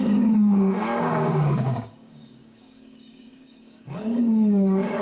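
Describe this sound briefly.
A male lion roaring close by.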